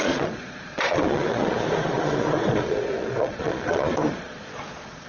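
Hi-fi CD player's disc tray loading a CD: sharp clicks as the disc goes in and the tray shuts, a motor running for a couple of seconds as the disc spins up, then a few more clicks before it settles.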